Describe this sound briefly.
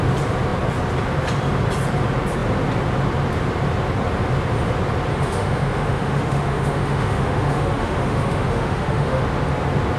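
Steady low drone of ship engines and distant port machinery, running evenly with a faint hum of a few held tones over it.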